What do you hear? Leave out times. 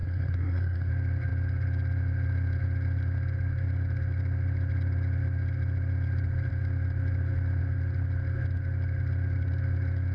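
Evinrude E-TEC 150 H.O. two-stroke outboard running steadily at planing speed, a constant drone with no change in revs.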